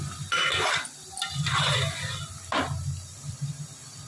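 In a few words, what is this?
spatula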